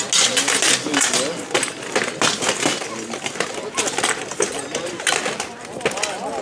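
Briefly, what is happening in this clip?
Steel swords and plate armour clashing as two armoured knights fight.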